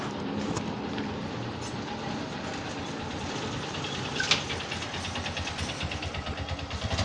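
An engine running with an even rhythmic chug, growing louder about six and a half seconds in.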